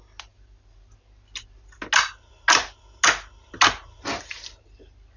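Fingers poking a clear slime base, making about six sharp pops roughly half a second apart, beginning a little over a second in.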